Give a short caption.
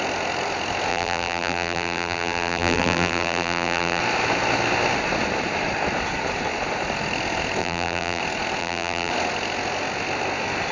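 World Formula kart's Briggs & Stratton four-stroke single-cylinder engine under racing load, heard onboard: the revs climb slowly along each straight and fall away into the corners, several times over, with wind noise across the microphone.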